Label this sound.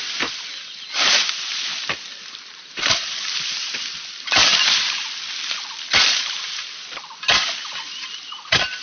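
hoe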